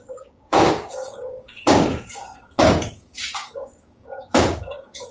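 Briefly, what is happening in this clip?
Stick (arc) welding on galvanized steel pipe.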